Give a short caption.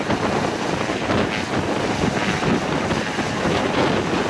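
Propeller plane engine at takeoff power, a steady loud drone with a faint steady whine.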